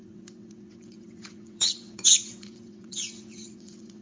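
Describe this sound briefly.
Slime being squeezed and poked by hand, with crunching and crackling sounds.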